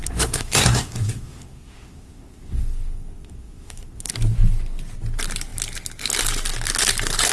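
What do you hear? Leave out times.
Foil-wrapped 2021 Panini Prizm UFC trading card packs being torn open and crinkled by hand, with cards handled between the hands.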